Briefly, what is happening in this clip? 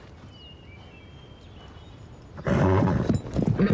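A grey horse under saddle.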